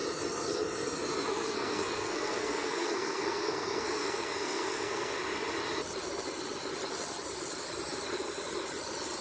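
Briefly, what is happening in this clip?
Gas blowtorch fed by a hose, burning steadily as it singes the hair and skin off raw pork trotters.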